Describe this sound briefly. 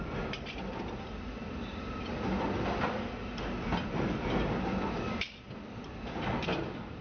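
Bench drill presses running while metal drawer-pull blanks are drilled, giving a steady machine hum. Frequent metallic clinks and knocks sound throughout as the metal parts are handled and tossed into the baskets.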